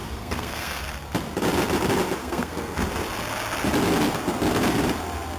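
Aerial fireworks shells bursting, loud: sharp bangs near the start and about one and a half seconds in, then dense, rapid crackling from glittering shells.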